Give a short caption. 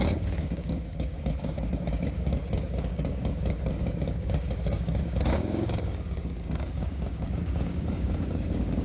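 Harley-Davidson bagger V-twin engines running loudly, with sharp throttle blips.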